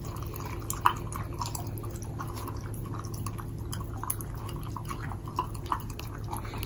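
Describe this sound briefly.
Shiba Inu eating from a ceramic bowl: faint, irregular small clicks of chewing and licking.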